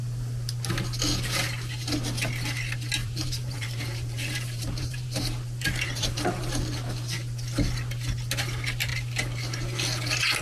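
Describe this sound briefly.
Hands working at an air handler's evaporator coil: rustling, scraping and light metallic clicks from sensor wires, copper tubing and a scrub pad, over a steady low hum.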